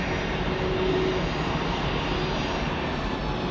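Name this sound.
jet airliner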